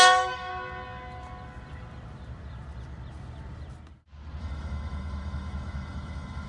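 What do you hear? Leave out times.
Pakistan Railways diesel-electric locomotive 4568 sounding its departure horn.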